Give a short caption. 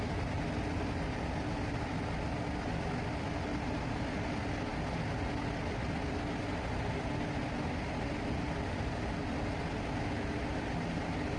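Steady drone of a tanker's engine and machinery heard on board while the ship is under way, with a few constant hum tones over a low rumble.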